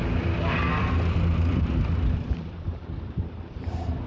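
Steady low hum of an idling engine, easing off about two and a half seconds in, with a brief faint voice about a second in.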